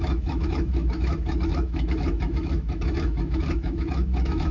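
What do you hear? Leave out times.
Speedboat's inboard engine idling steadily while flushed with fresh water from a garden hose feeding the stern drive, run out of the water to rinse out salt water.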